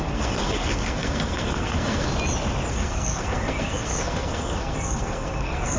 Tempelhofer Feld, Berlin - dun crows
Berlin, Templehofer Feld, historic airport area, Dun crows picking food, starlings in tree behind
(SD702, AT BP4025)
Berlin, Germany, 22 December, 15:25